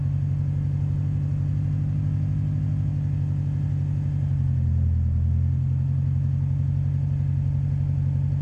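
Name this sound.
car engine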